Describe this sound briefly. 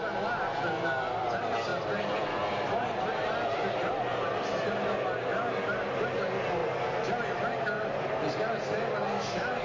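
Racing outboard engine of a Formula 1 tunnel-hull powerboat running at high revs, its pitch wavering up and down continuously.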